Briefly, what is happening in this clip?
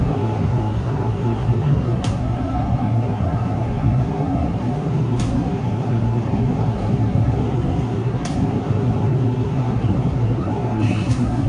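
NJ Transit ALP-46 electric locomotive rolling slowly past close by, with a steady hum and scattered clicks.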